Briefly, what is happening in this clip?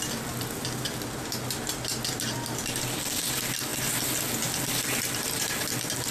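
Takoyaki batter sizzling in a takoyaki grill pan while metal picks rapidly click and scrape around the round moulds, turning the balls. A steady low hum runs underneath.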